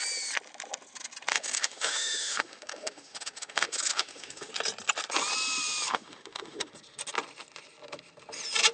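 Cordless drill driving a screw and washer through a tarp grommet into a 2x4, in three short runs, each spinning up to a steady whine. Scattered clicks come between the runs.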